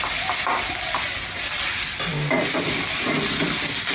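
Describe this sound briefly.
Steel wok ladle stir-frying vegetables and meat in a hot iron wok, with oil sizzling.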